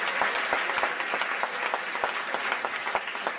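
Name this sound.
audience applause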